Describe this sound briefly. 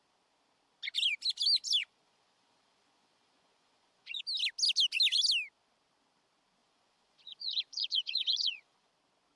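Black-throated saltator (bico-de-pimenta) singing.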